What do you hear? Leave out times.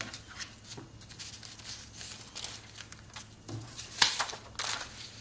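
Paper rustling and being handled and pressed, with scattered light taps and knocks as a seal imprint is made.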